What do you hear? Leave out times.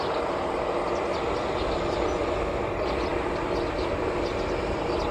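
Bombardier CRJ1000's two rear-mounted GE CF34 turbofans running at low taxi power: a steady, unchanging jet rumble and hiss.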